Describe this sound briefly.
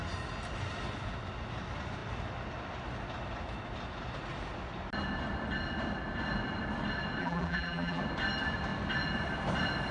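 Train running on the rails, a steady rumble and clatter throughout.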